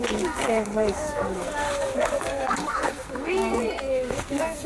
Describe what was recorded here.
Audio documentation of an excursion to the forest with Ukrainian women and children